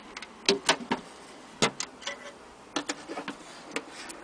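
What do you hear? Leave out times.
Irregular clicks, taps and knocks from hands handling the wooden carrying cover of an antique Husqvarna Freja hand-crank sewing machine.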